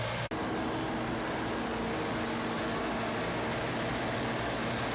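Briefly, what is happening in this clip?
Diesel farm-tractor and combine-harvester engines running steadily, with the sound changing abruptly several times.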